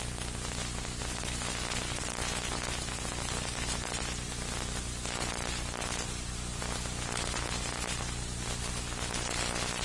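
Steady electrical hum with hiss and irregular crackling static: the match's audio track has dropped out, leaving only line noise.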